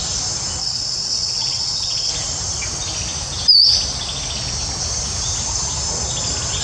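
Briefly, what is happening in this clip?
Steady chorus of crickets and other insects, a continuous high trilling hiss. Short high chirps cut in a few times.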